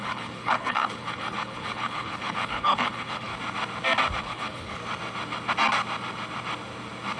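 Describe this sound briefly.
P-SB7T spirit box radio sweeping the FM band, played through a noise gate pedal into a small Esteban G-10 guitar amplifier.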